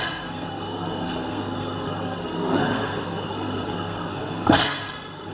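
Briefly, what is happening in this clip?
Barbell loaded with 102 kg of rubber-coated plates knocking down on the gym floor between deadlift reps.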